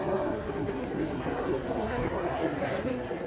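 Crowd of young people chatting, many overlapping voices with none standing out, fading out near the end.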